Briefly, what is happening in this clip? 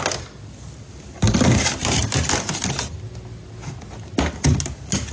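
Clear plastic packaging of a trading-card collection box being pried and flexed by hand to free a card wedged tightly in it: a run of sharp plastic clicks and crackling, with short pauses.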